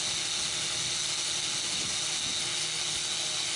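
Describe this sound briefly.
Air compressor running steadily with a hiss of air, inflating a 20.8R38 tractor-tyre inner tube.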